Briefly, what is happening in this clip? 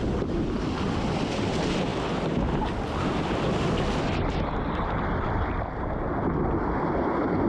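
Breaking surf churning over rocks and around a sit-on-top kayak, with water splashing over the boat and wind buffeting the microphone.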